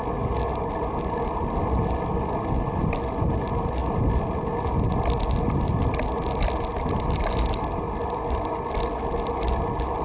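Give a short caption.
Wind rushing over a GoPro's microphone and a bicycle's tyres rolling on a paved trail, steady.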